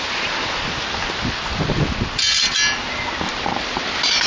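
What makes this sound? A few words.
sand scoop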